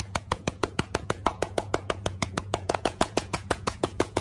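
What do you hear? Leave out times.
A seal slapping its belly with its fore flippers.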